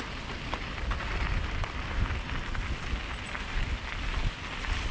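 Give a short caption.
Mountain bike tyres crunching and crackling over a loose dirt and gravel trail, with many small clicks from stones and the bike rattling.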